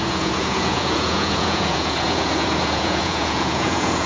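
Heavy diesel engine of a truck-mounted crane running steadily at a constant, low engine speed.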